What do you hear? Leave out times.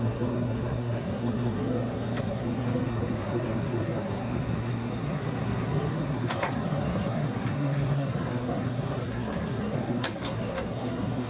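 A brazing torch's flame running steadily as it heats the copper line joints on a refrigeration compressor to unsweat them, over a steady low hum.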